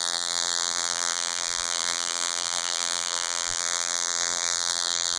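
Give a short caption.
Water jetting from several pipe outlets and splashing onto a pond's surface: a steady rushing splash that grows slowly softer.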